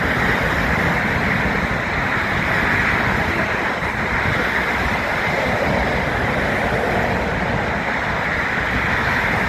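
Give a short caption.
Steady rumble of distant jet airliners taxiing, with wind buffeting the microphone.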